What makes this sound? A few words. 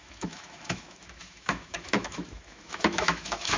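handling noise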